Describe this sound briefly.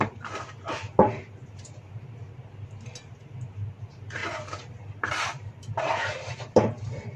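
Metal spatula scraping and knocking against a wok as a stir-fry is served out onto a plate: irregular scrapes and clinks.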